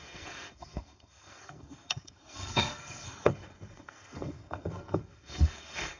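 Handling noise: rustling and rubbing, with a scattered handful of knocks and clicks, as a hand-held camera is moved and repositioned.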